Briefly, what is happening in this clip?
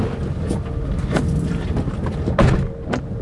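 Inside a car.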